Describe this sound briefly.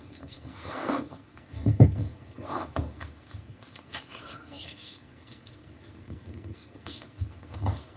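A sheet of origami paper rustling and crinkling as it is folded and creased flat by hand.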